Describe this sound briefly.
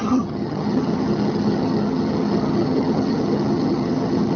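Cabin sound of an ATR 42-512 turboprop's Pratt & Whitney PW127E engines and propellers running, a steady drone with a strong low hum.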